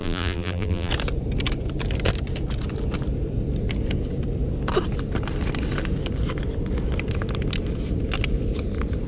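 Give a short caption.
Foil tape crinkling and crackling as its backing is peeled off and it is handled and pressed onto an air-leaking duct plenum, in many short scrapes and crackles.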